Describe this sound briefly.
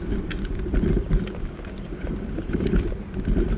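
Wind rumbling on the microphone of a camera carried on the move.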